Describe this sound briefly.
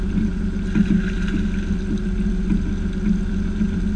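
Steady hum of a small boat's motor over a low rumble.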